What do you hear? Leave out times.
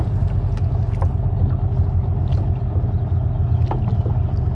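A steady low rumble with a faint steady hum, as a rope is hauled hand over hand over a small wooden boat's gunwale to lift a crab trap, with a few sharp knocks against the hull.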